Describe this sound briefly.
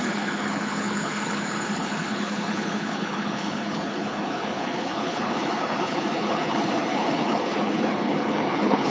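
Rail grinding train working the track.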